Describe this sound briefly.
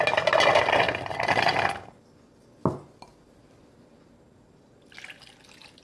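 Peeled garlic cloves clattering into the plastic bowl of a small electric food chopper.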